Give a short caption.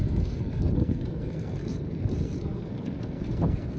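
Low, steady rumble of wind on the microphone aboard a small boat moving across open sea, swelling briefly a couple of times.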